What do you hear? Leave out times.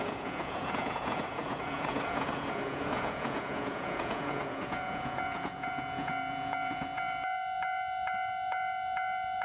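Two JR 115 series electric trains run past one after the other.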